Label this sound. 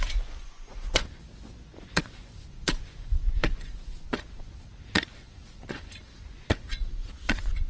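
chopping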